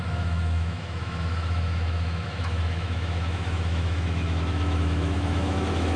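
John Deere tractor's diesel engine running at a steady speed while pulling a mower through standing rye, with a steady engine drone and a broad whir over it.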